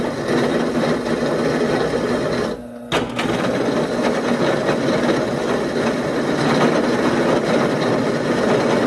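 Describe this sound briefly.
Scattered clicks and knocks of the steel tube being handled on the drill press table.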